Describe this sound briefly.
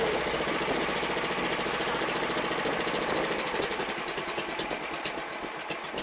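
Outrigger boat (bangka) engine running loudly.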